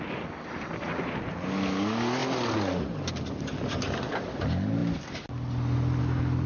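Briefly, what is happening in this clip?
A 1994 Dodge Caravan minivan's engine revving hard off-road.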